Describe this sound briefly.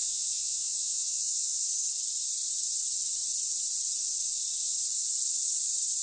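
Cicadas singing: a continuous high-pitched buzzing drone that holds steady without a break.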